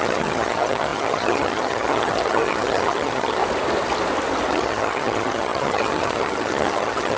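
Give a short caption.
Forest stream flowing, a steady, unbroken rush of running water.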